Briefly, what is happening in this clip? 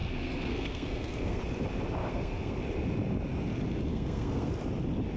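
Inline skate wheels rolling over rough asphalt, with wind buffeting the microphone.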